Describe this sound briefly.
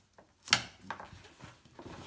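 Old sealer being scraped and picked off a fuel tank's breather fitting with a hand tool: scattered scratching and rubbing.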